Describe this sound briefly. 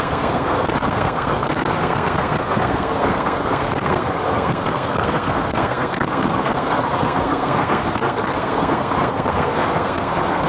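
Passenger boat under way: its engine drones steadily beneath constant wind buffeting the microphone, with water rushing past.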